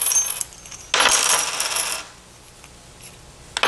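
Slotted metal masses clinking and clattering against one another and the weight hanger as weights are taken off a force-table hanger, with bright metallic ringing. A short clatter at the start, a louder bout about a second in, then another starting near the end.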